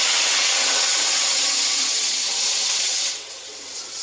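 Chopped spinach sizzling loudly in hot oil just after going into the pot, dying down to a quieter sizzle about three seconds in.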